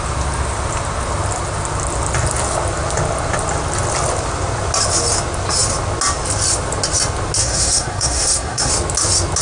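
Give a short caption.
A spoon scraping and knocking against a stainless steel mesh strainer and pot as tapioca pearls are tipped into the pot and stirred.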